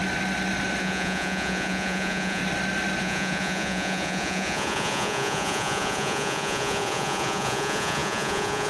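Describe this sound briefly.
Fiat-Hitachi FH130W.3 wheeled excavator's diesel engine running under load with a steady high whine while it digs and swings loads of soil.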